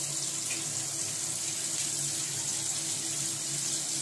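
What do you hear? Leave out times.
Chopped red onions sizzling in hot oil in a black kadai.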